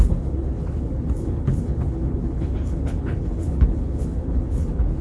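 Scattered soft clicks and taps, a dozen or so at irregular spacing, from someone working a computer, over a faint steady low hum.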